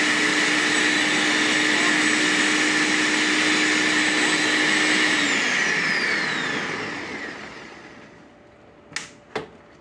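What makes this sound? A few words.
blender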